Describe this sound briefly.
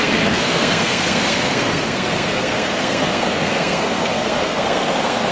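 Ocean surf washing on a sandy beach.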